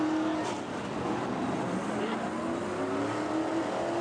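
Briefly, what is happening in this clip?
Several super stock dirt-track race cars' engines running hard together as the pack passes close, their overlapping engine notes sliding up and down in pitch through the corner.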